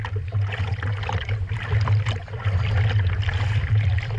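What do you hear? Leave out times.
Small waves lapping and sloshing against the hull of a stand-up jet ski, close to the mounted camera at the waterline, over a steady low rumble, with a few sharp knocks and splashes.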